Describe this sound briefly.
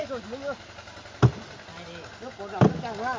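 Men's voices talking over hand concreting work.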